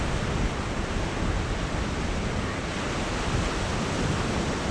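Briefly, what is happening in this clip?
Steady rush of surf washing onto a sandy beach, mixed with wind noise.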